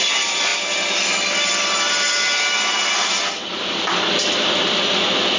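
Table saw ripping along a mahogany board to cut off its rough edge, the blade chewing through the wood for about three and a half seconds. After the cut the saw runs free with a steady high whine, whose pitch starts to drop near the end as it winds down.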